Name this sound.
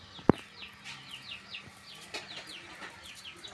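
chicken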